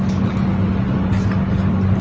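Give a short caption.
Close-up eating sounds: chewing and crunching of tortilla chips and a sub sandwich, with scattered crisp clicks and wet mouth sounds, over a steady low hum.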